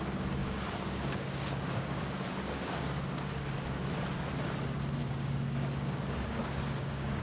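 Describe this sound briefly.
Inboard engines of a Cruisers Yachts 540 Sports Coupe motor yacht under way, a steady low drone, over the rush of water from its hull and wake.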